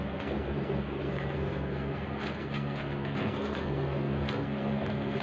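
Scattered crinkling and rustling of paper flowers and their wrapping being handled and gathered into a bouquet, over a steady low hum.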